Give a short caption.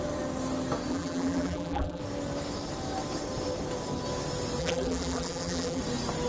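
Cat tracked excavator working: diesel engine and hydraulics running steadily, with a held whining hum as the boom and bucket move.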